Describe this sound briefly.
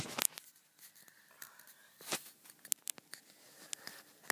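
Handling noise on a phone's microphone.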